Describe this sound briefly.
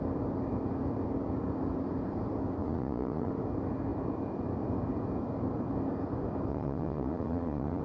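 Steady downtown city ambience: an even low rumble with a constant hum running through it, and no single event standing out.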